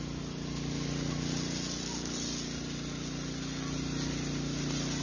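Hose-fed spray lance hissing as it mists orchard trees, over the steady hum of the sprayer's motor-driven pump. The hiss swells in the middle and eases off toward the end.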